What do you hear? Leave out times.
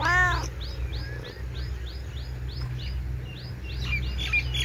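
White long-haired cat meowing a few times, each call arching in pitch.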